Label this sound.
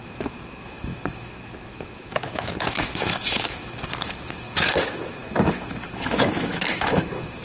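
paper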